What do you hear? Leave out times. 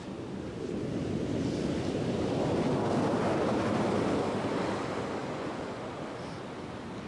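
Heavy surf.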